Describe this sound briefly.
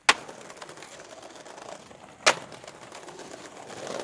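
Skateboard wheels rolling over stone paving, with sharp clacks of the board and a loud board impact, in two similar runs with a short quiet gap between them. These are hardflip attempts that were not kept.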